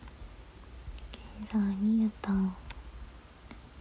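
Speech only: a young woman's voice, one short soft utterance in two parts about halfway through, otherwise a quiet room.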